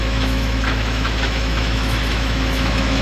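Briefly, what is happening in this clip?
Steady low rumble of city street ambience, like distant traffic, with a few faint scattered clicks.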